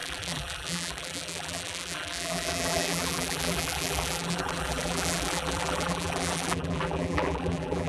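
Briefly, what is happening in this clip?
Steam locomotive at work.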